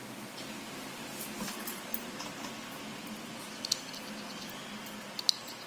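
Light clicks and taps of small parts and fingertips against an opened iPhone housing and its metal shield plates, a few scattered ticks with the sharpest one near the end, over a steady low hum.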